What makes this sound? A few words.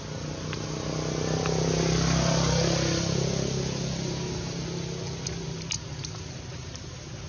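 motor vehicle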